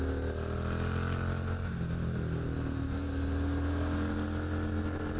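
Triumph Street Scrambler's 900 cc parallel-twin engine running under way on a twisty road, its note dipping and rising slightly with the throttle, over wind rush.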